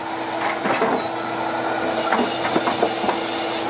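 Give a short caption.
Sawmill machinery running steadily, with scattered short knocks of sawn timbers being handled and set down.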